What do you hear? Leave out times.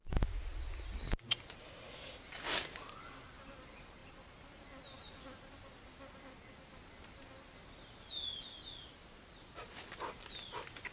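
Insects buzzing steadily at a high pitch in the woods.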